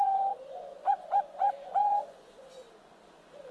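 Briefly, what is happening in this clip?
Zebra dove (Bangkok-type perkutut) singing.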